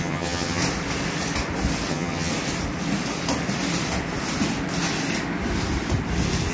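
Plastic quad roller skate wheels rolling on a ceramic tile floor: a continuous rolling rumble with small clicks here and there.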